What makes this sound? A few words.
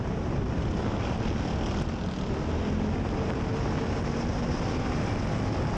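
race car engine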